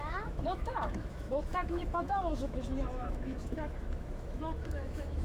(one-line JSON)
{"title": "Sopot, Poland, pier", "date": "2014-08-14 14:40:00", "description": "on the pier. plane in the air", "latitude": "54.45", "longitude": "18.58", "timezone": "Europe/Warsaw"}